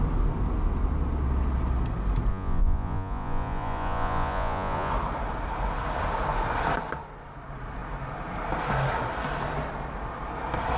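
Car driving along a city road, heard from inside the cabin: steady engine and road noise, dipping briefly about seven seconds in.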